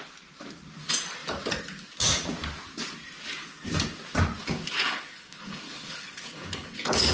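Horses being handled in a stable aisle: scattered knocks and clatters of hooves shifting on the floor, with rustling of lead ropes and tack. The loudest knock comes about seven seconds in.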